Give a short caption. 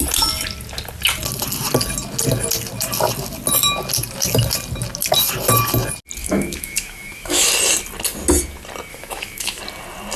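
Close-miked eating sounds: soupy noodles slurped and chewed, with many short wet clicks and a fork clinking against the bowls.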